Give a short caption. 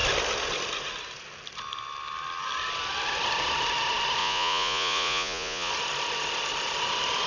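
Six-wheel RC car's electric drive, heard from a camera mounted on the car and running with only one pair of driven wheels. The motor and gears whine, the pitch climbing each time it accelerates and falling when it slows, again and again, over rumble from the tyres on the asphalt.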